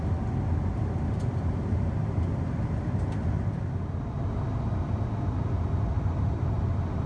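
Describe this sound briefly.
Steady cabin noise of a Boeing 777-200ER at cruise: a low rumble of airflow and engines, with a faint steady hum-like tone above it.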